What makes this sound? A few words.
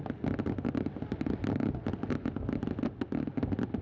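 fireworks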